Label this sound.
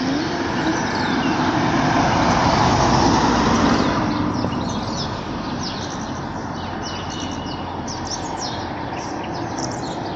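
car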